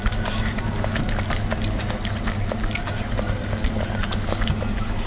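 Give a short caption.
A person eating close to the microphone: irregular small clicks and smacks of chewing and handling food, over a steady low hum.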